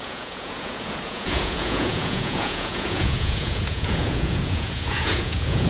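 Chicken-manure fertilizer pellets pouring into a fertilizer spreader's hopper and being stirred by hand: a steady, rain-like rushing. It grows louder about one and a half seconds in, with a low rumble underneath.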